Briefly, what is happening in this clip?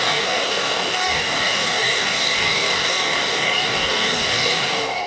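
Handheld hair dryer running steadily with a high-pitched motor whine, drying lace glue at the hairline.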